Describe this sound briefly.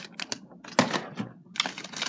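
Hands opening cardboard and plastic toy packaging: a perforated cardboard door on a Hairdorables doll box is pried open and a crinkly plastic blind bag is handled, making rapid crackles and clicks in several bunches.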